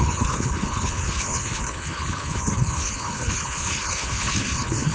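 Fire-Maple canister gas stove burning steadily under a skillet of bacon, a low rumbling roar with the bacon sizzling over it.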